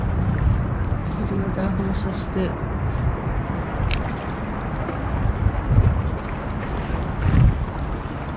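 Wind buffeting the camera microphone: a low rumble that swells in gusts, strongest around five and a half and seven and a half seconds in.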